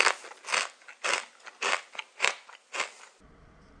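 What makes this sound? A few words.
chewing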